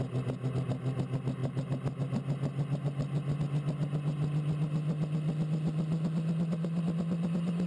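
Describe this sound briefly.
Pulling tractor's diesel engine running loud and steady through its single straight stack, heard close from the driver's seat.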